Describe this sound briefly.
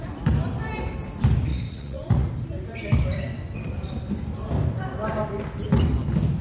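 Basketball bouncing on a wooden gym floor, sharp repeated impacts, with indistinct voices of players and onlookers echoing in a large sports hall.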